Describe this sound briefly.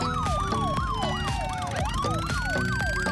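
Police vehicle sirens.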